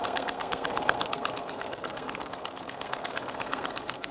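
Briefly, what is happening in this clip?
Richpeace automatic single-head pattern sewing machine stitching a quilted upholstery panel.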